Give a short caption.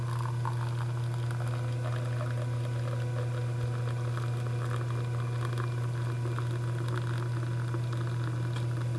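Rocket Giotto Evoluzione V2 espresso machine's vibratory pump humming steadily through a shot pulled from a bottomless portafilter, with espresso trickling and pattering into a glass below.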